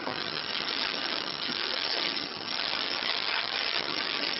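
Irregular scratching and rubbing against a cardboard box, swelling and easing in uneven stretches, with a sharper scrape about two seconds in.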